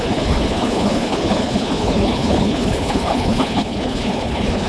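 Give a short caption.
Train wheels running at speed on the rails, heard from an open coach window: a steady clickety-clack over the rail joints with rushing running noise.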